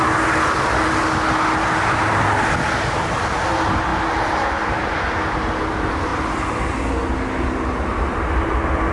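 Airbus A380's four jet engines at takeoff thrust as the airliner rolls down the runway and climbs away: a loud, steady rushing noise with a faint hum beneath it.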